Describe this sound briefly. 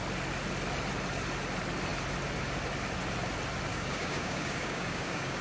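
Rushing river water, steady throughout.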